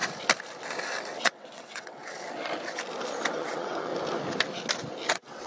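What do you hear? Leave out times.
Skateboard wheels rolling over rough asphalt.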